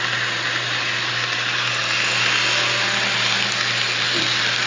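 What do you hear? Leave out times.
N scale model trains running: a steady mechanical whir of small locomotive motors and running gear over the track.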